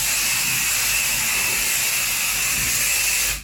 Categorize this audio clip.
Sound effects > Objects / House appliances